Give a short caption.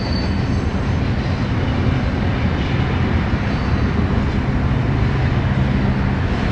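Double-stack intermodal container freight train rolling by, a steady rumble of cars and wheels on the rails with a few brief, high wheel squeals on the curve.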